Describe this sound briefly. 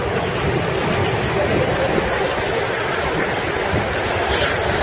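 Steady wind noise on the microphone over background crowd chatter.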